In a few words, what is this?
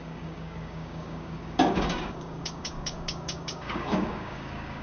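grill igniter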